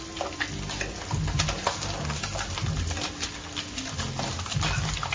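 Bacon sizzling and crackling in a non-stick frying pan while the strips are turned with a fork.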